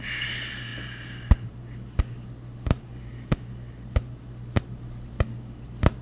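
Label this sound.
clicks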